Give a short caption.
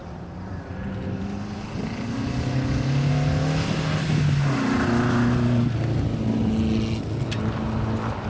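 Rally car engines revving hard as cars pass at speed, with the pitch climbing and stepping with gear changes.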